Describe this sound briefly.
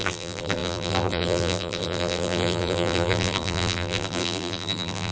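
A sailboat's winch being cranked with a winch handle, its ratchet pawls clicking rapidly, over a faint steady hum.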